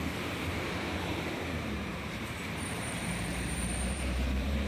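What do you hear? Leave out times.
City street traffic: cars and motor scooters driving past, their engines rising and falling as each goes by, over a steady hum.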